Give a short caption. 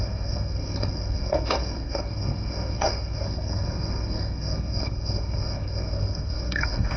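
Crickets chirping in a steady, fast-pulsing trill.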